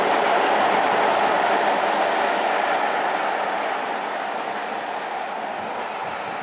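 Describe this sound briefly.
Locomotive-hauled charter train passing through the station without stopping.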